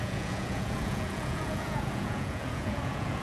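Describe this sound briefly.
Steady street traffic noise with people talking.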